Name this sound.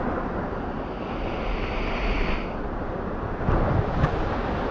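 stream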